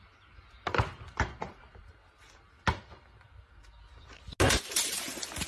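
A rubber ball bounced on a paved patio: four sharp thuds over about two seconds. About four and a half seconds in, a loud rushing noise starts and lasts about a second and a half.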